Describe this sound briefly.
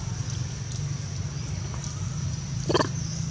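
Outdoor ambience.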